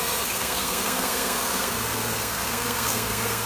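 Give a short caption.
Honeybees buzzing steadily as the colony pours out of its nest and absconds, driven out with Bee-Quick repellent spray.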